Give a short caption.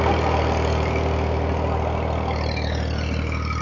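A farm tractor's diesel engine runs with a steady low drone as it pulls a disc plough through dry soil.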